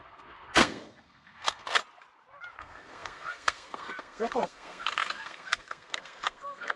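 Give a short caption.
A flock of geese honking while 12-gauge shotgun blasts ring out.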